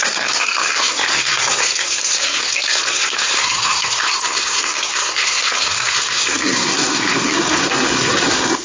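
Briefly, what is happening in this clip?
Kibe deep-frying in hot oil in a wire basket.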